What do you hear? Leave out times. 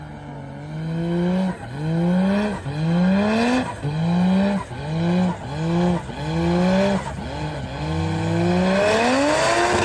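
A drag car's engine is held at steady high revs during a tyre-warming burnout.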